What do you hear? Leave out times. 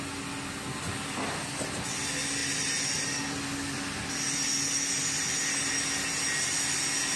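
Steady machinery noise from a hydraulic guided-bend tester bending a welded pipe test strap, with a low hum that comes and goes.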